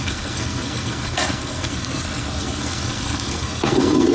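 Oil and ground spices sizzling and bubbling in a large aluminium stock pot. Near the end a stainless-steel spade knocks against the pot and starts stirring the masala, much louder than the sizzle.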